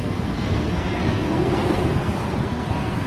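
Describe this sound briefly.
Steady low rumble of a Boeing 737-800's CFM56 jet engines as the airliner flies low on approach, mixed with wind on the microphone.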